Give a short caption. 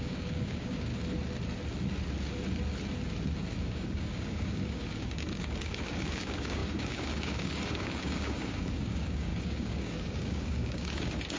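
Rain falling on a moving car and on the wet road, heard from inside the car's cabin, with a steady low rumble from the car and its tyres on the wet road.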